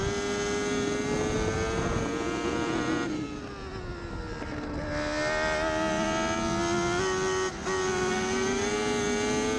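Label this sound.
race car engine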